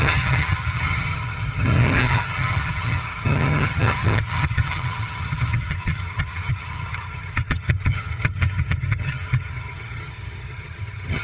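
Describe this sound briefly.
2001 Suzuki RM250 single-cylinder two-stroke motocross engine revving hard and falling off through the gears.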